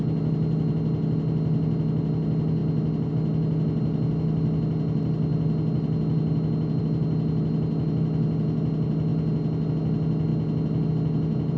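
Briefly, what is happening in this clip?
NefAZ-5299 city bus's engine idling while the bus stands still, heard from inside the passenger cabin: a steady low hum with a constant pitch.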